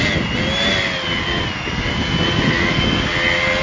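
Home-built tricopter's electric motors and propellers whining, their pitch wavering up and down as the throttle is worked while it lifts off the grass, over a low wind rumble on the microphone.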